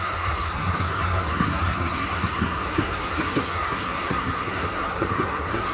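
H0-scale model train running on the layout track: a steady electric motor whine over a low rumble, with the light irregular clatter of wheels on the rails.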